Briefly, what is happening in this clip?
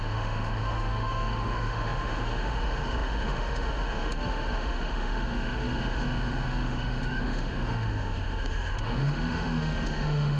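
Ministock speedway car's engine running at steady revs under way, heard from inside the cockpit.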